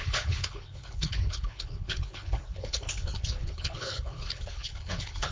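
Close-up eating sounds: wet chewing and lip-smacking on meat, a dense run of short clicks and smacks, with the meat pulled apart and handled by hand.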